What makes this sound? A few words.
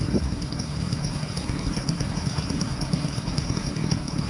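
engine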